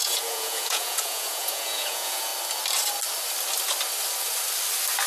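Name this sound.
truck fender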